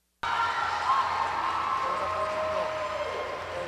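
Audience cheering and clapping, with shouting voices, starting suddenly about half a second in after a brief silence and easing off slowly.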